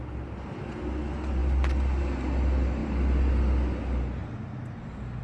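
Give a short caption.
A motor vehicle passing by.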